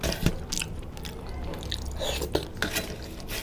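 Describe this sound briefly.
Close-miked chewing and wet mouth sounds of a person eating potato curry and chickpea curry, with many short clicks of the mouth and spoon.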